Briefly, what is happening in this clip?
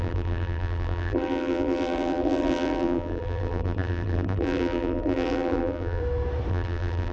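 Ferromex diesel freight locomotive's air horn sounding a show horn over a steady low rumble.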